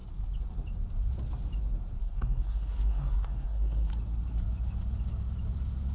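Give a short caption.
Vehicle engine heard from inside the cab while driving.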